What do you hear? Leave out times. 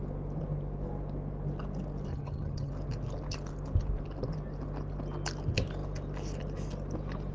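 Close-up chewing of boiled leafy greens, with wet mouth sounds and small scattered clicks over a steady low hum.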